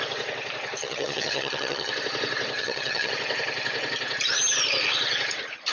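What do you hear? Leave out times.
2018 Yamaha MT-07's parallel-twin engine idling with an even pulse.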